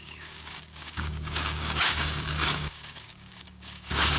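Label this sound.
plastic bag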